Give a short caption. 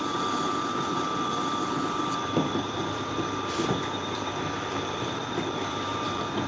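Tormek sharpening machine running steadily with a constant whine, while a knife blade held in a jig is drawn along the turning coarse grinding stone.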